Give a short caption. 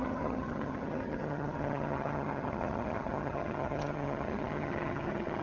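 Helicopter circling overhead.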